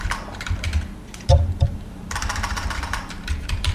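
Typing on a computer keyboard: quick key clicks in two flurries, one at the start and another a little past halfway.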